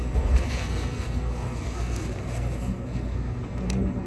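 Restaurant dining-room background noise: a steady low rumble, with a couple of faint light clicks near the end.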